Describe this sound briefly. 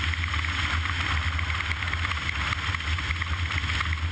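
A steady, loud motor drone with a constant hiss over it, unchanging throughout.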